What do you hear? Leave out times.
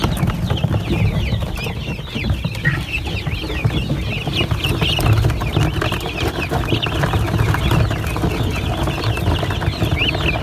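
A flock of young guinea fowl keets peeping non-stop: many short, high chirps overlapping into a dense chatter.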